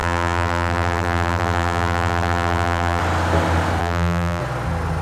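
Atkinson lorry's Gardner 150 six-cylinder diesel engine idling with a steady low note that changes and weakens about three and a half seconds in.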